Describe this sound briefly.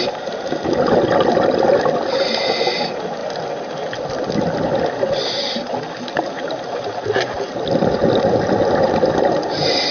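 Scuba diver breathing through a regulator underwater.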